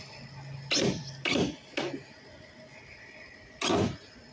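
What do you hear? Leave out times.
A series of scattered sharp knocks.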